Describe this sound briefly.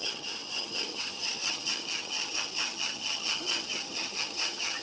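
HO-scale model train running.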